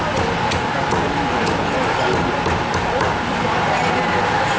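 Cleaver chopping crispy roast pork (siu yuk) on a chopping block: about eight sharp chops come unevenly, roughly two a second, and they thin out over the last second and a half.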